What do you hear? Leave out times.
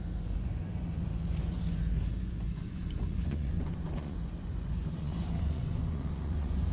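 Chevrolet 3/4-ton pickup's engine running steadily at low speed, heard from inside the cab as the truck is slowly maneuvered into a parking spot on a dirt track.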